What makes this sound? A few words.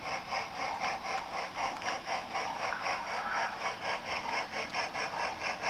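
model locomotive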